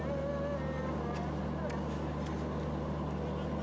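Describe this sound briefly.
Steady low diesel hum from a standing train, with the babble and calls of a large crowd over it.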